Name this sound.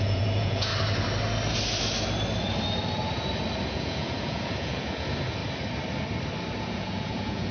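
train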